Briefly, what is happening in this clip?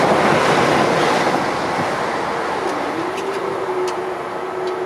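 Wind buffeting the microphone.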